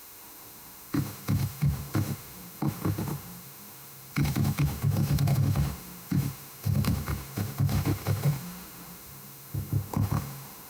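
Computer keyboard typing in irregular bursts of quick keystrokes with short pauses between them, and a brief last cluster of taps near the end.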